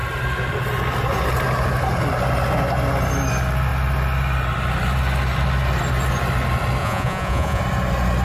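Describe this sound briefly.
Heavy diesel engine running steadily.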